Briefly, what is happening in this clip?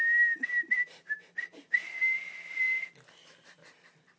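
A person whistling a simple tune through pursed lips: a halting string of held notes, mostly at nearly the same pitch, broken by short pauses and a couple of brief dips lower.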